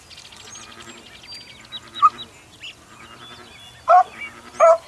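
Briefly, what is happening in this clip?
Beagle hound barking on a rabbit's scent trail.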